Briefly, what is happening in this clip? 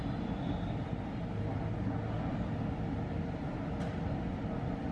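Steady rumble of a metro station underground, with people's voices.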